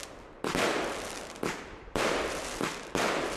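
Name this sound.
firework battery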